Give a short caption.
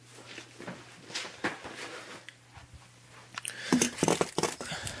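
Cardboard box and packaging being handled.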